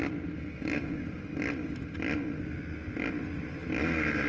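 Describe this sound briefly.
Racing ATV engines idling and blipping their throttles on a starting line.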